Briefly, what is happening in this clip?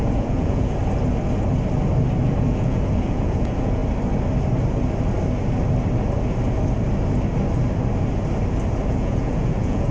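Steady low rumble of an interisland ship under way, its engines droning evenly with water noise mixed in.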